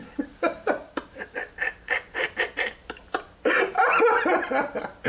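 A man laughing: a run of short breathy snickers, then a louder burst of laughter about three and a half seconds in.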